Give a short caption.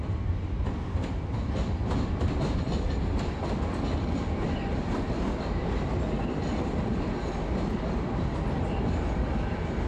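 A SEPTA Market–Frankford Line train of Kawasaki M-4 cars pulling into the platform.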